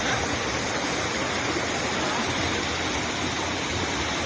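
Floodwater rushing along a narrow passage between walls, a steady, unbroken rush of water.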